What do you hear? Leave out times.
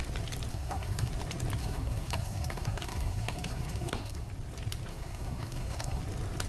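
Fireplace fire crackling steadily, with irregular sharp pops over a low steady rumble.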